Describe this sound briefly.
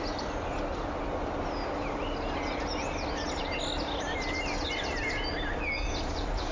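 Small birds chirping and singing in short, faint calls.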